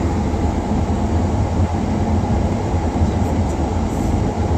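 Steady low rumble heard inside a car's cabin: the car's engine and road noise.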